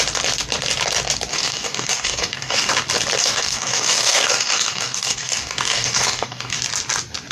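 Clear plastic snack wrapper crinkling and rustling as it is peeled open by hand from a crispy rice bar, in an uneven run of crackles with a few louder bursts, dying away near the end.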